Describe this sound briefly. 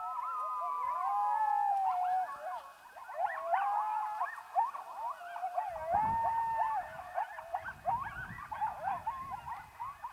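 A pack of coyotes howling and yipping together, many wavering calls overlapping and gliding up and down.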